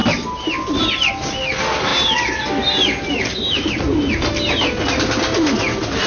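Pigeons cooing low under a busy chorus of high chirps from small birds, several a second, each falling in pitch.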